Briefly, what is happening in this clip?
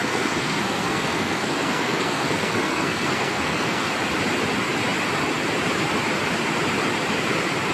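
Muddy floodwater pouring over a low concrete weir, a loud, steady rush of churning water with no let-up.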